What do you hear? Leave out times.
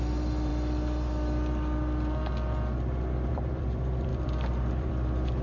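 Kubota KX057-4 mini excavator's diesel engine running steadily under hydraulic load.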